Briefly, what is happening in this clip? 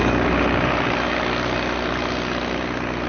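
Straight-piped Ford 7610 tractor's diesel engine running steadily while it pulls a level bar over tilled soil. The sound drops back a little.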